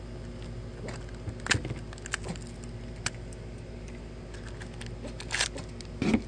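Small plastic toy packaging being ripped open and handled: scattered crinkles and clicks, with a few sharper ones about two seconds in and near the end.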